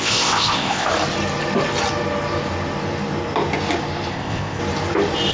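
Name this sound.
water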